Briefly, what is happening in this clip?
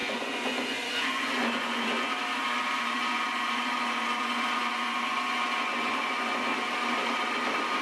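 Belt grinder running with a metal sword pommel held against its narrow sanding belt over a small contact wheel: a loud, steady grinding with a whine.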